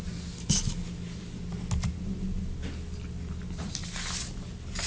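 A few faint, scattered clicks at a computer over a low steady hum.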